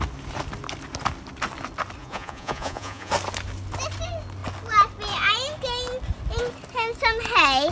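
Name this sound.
footsteps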